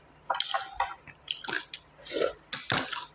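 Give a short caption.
A person chewing a mouthful of som tam close to a clip-on microphone.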